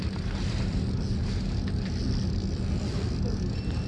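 Fishing boat's engine running with a steady low hum, under a haze of wind and sea noise.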